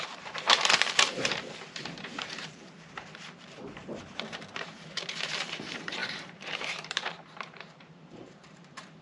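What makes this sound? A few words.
paper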